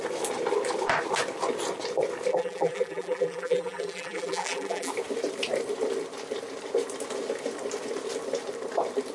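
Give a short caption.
Thick cornmeal porridge bubbling and plopping in an aluminium pot while a wooden spoon stirs and scrapes through it, with short knocks of the spoon against the pot.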